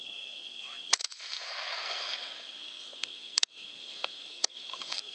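A rifle shot about a second in: two .300 Blackout rifles fired almost together in a synced shot that drops the boar. Two sharper clicks follow a few seconds later, over a steady high chirring of insects.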